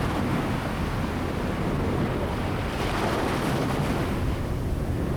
三芝區後厝里, New Taipei City - Beach
Sound of the waves, Beach
Zoom H2n MS+XY
Sanzhi District, New Taipei City, Taiwan, 21 November 2016, ~15:00